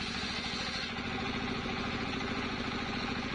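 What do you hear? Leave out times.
Stationary single-cylinder diesel engine running steadily, driving a large circular saw blade as it rips lengthwise through a waru log.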